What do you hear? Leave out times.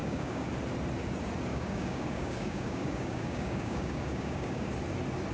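Automatic spray-painting machine for wooden doors running: a loud, steady rush of machinery and air that holds the same level throughout.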